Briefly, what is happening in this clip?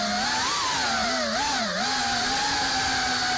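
FPV racing drone's motors and propellers whining, the pitch wavering up and down as the throttle changes.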